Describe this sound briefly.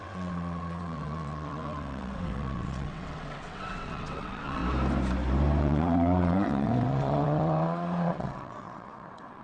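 High-performance car engine revving and accelerating hard, its pitch climbing in several rising sweeps with drops between them as it shifts up through the gears.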